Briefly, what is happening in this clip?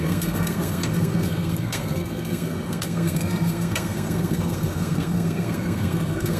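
Fish curry gravy simmering and sizzling in a steel pot while a metal spatula stirs it, with several sharp clicks of the spatula against the pot, over a steady low hum.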